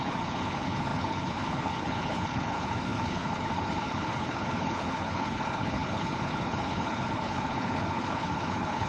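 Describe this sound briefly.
Old rear-loading garbage truck running at a standstill.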